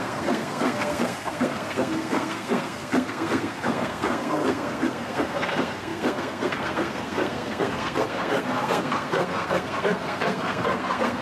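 Austerity 0-6-0ST saddle-tank steam locomotive working hard uphill, its exhaust barking in sharp, regular beats, about three a second, with the echo of the surrounding buildings. The loose-coupled mineral wagons and brake van rumble and clank past underneath.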